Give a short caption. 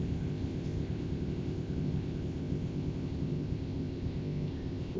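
Jet airliner cabin noise at a window seat: a steady low rumble of engines and airflow.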